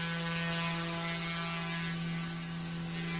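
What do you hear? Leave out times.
Small radio-controlled helicopter hovering, its rotor and motor giving a steady buzzing hum over a whirring hiss, the level swelling slightly as it holds position.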